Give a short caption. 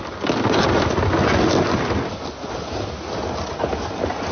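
A loaded plastic sled being dragged and sliding over snow: a continuous scraping hiss with many small crunches.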